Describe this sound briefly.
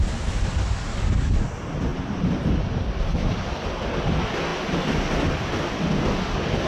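Sea waves breaking and washing on a rocky shore, a steady noise of surf.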